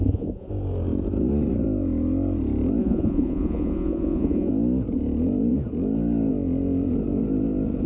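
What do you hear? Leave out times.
KTM EXC 300 two-stroke single-cylinder enduro engine revving up and down under load on a dirt trail. Its pitch rises and falls repeatedly as the throttle is worked.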